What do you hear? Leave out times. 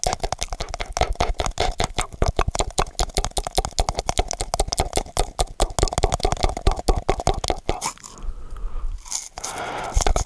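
Mouth sounds made into a cardboard toilet-paper roll held against the microphone: a fast, steady run of clicks and pops.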